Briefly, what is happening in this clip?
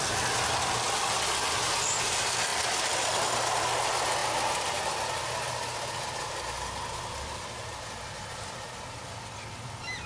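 Hornby O gauge clockwork tinplate goods train running on the rails: a steady metallic rattle and whirr of wheels and clockwork motors.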